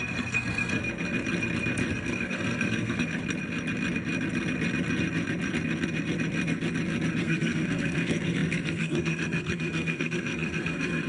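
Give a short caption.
A.D. Vance No. 12 hand-cranked blacksmith drill press turning steadily as its bit cuts into metal, with a constant high whine.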